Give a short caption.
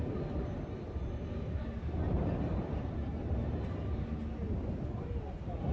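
Busy street ambience.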